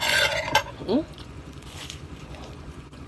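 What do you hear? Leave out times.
Close-miked eating sounds of fettuccine and crusty garlic bread.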